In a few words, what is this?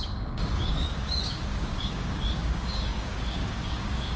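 bird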